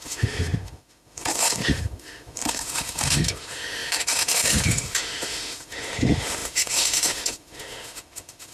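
Hand digging tool chopping and scraping into hard red clay in a run of separate crunching strikes, with clods breaking up. There is one sharp click about two and a half seconds in.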